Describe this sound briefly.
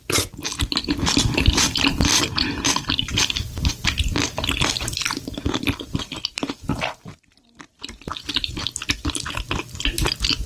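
Close-miked chewing of mouthfuls of spicy soupy chicken feet and glass noodles.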